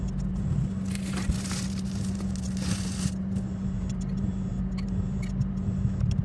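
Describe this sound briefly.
Black slotted plastic spatula scraping and tapping against a nonstick frying pan while a stuffed flatbread is turned, giving several sharp clicks and a few short scrapes.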